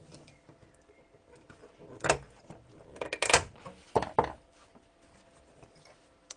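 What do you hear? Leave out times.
A metal tool prying and scraping at glued-on power transistors on a circuit board.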